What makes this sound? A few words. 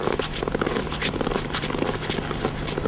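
footsteps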